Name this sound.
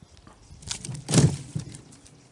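bird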